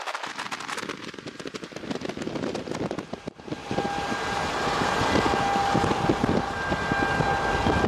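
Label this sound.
warning siren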